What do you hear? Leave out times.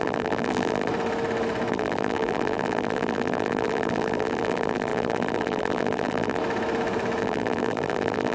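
Cine film projector running: a steady mechanical whirr with a constant pitched hum.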